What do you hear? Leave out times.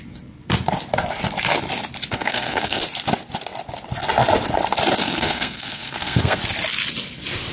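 Plastic shrink wrap on a trading-card blaster box crinkling and tearing as it is cut with scissors and pulled off by hand.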